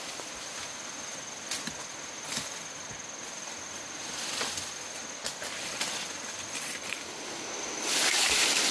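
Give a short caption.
Machete chopping bamboo.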